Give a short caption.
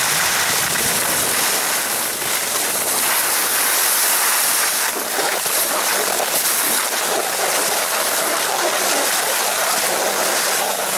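Skis sliding and scraping over packed snow, with wind rushing over the microphone during a downhill run, a loud and steady noise.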